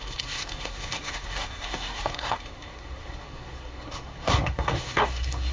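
Handling of packaging as a bubble-wrapped battery is lifted out of a small cardboard box: light rustling and crinkling, then a loud thunk about four and a half seconds in, followed by two lighter knocks.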